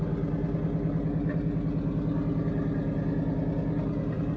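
Pickup truck engine idling steadily on a newly installed Edelbrock AVS2 carburetor, heard from inside the cab.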